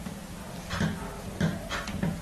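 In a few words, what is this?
cable wires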